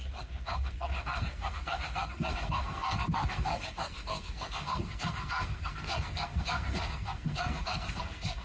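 Shih Tzu panting: a fast, even run of short, faint breaths, about four a second.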